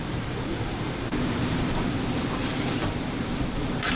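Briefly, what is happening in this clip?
Metal baking trays knocking and clattering as they are handled, sharp irregular clanks over a steady machine hum.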